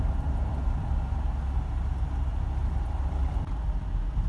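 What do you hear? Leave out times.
Steady low drone of a truck's engine and road noise, heard from inside the cab while driving at an even speed.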